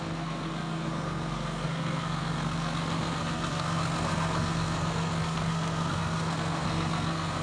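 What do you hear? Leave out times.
2006 New Holland TM175 tractor's six-cylinder diesel engine running at a steady idle.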